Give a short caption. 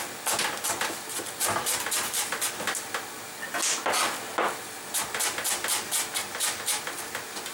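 Chef's knife slicing carrot on a plastic cutting board.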